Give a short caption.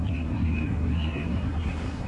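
Outdoor ambience: a steady low hum under a few short, scattered bird chirps, with occasional faint clicks.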